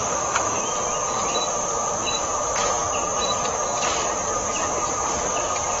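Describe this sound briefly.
Steady high-pitched drone of rainforest insects.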